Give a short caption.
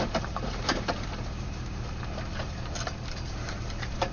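Pickup truck engine idling, a steady low hum heard from inside the cab, with a scattering of short clicks and knocks over it.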